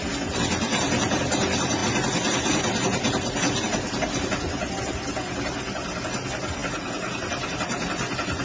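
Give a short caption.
Industrial sewing machine running steadily: a fast, even mechanical clatter with a constant high whine.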